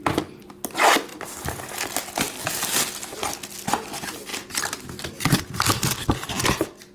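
A cardboard trading-card box being opened by hand and a black plastic-wrapped slab pack pulled out and unwrapped: irregular crinkling, rustling and tearing, easing off shortly before the end, with one more burst near the end.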